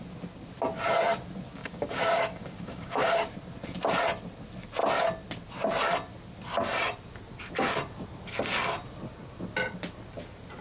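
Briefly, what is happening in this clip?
Knife cutting through a red chili pepper on a wooden board.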